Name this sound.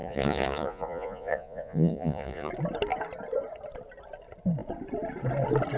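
bubbles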